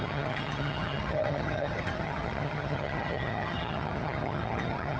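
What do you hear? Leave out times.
City street traffic heard from a moving vehicle: engine and road noise run steadily.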